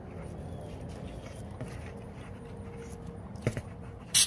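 Aerosol can of Gorilla Waterproof Patch & Seal spraying in short bursts: a click, then two quick hisses about half a second apart near the end.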